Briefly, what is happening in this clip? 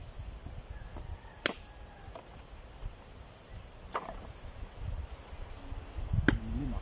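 Machete chopping rotten, rain-soaked branches.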